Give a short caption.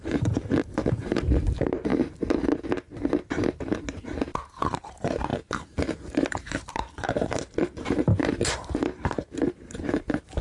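Dry clay being bitten and chewed close to the microphone: a dense, fast run of crisp crunches and crackles.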